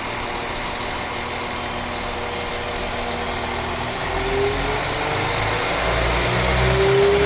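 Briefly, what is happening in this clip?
Northern Class 195 diesel multiple unit with its engines running steadily.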